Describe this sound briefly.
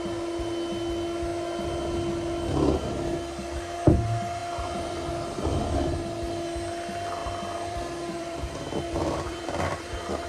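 Electric hand mixer running steadily with a hum, its beaters whisking thick cake batter in a stainless steel bowl. Now and then there is a short knock as the beaters hit the bowl.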